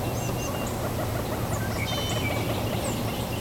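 Scattered high chirps and short calls of small wild birds, with one fuller call about two seconds in, over a steady low hum and even background noise.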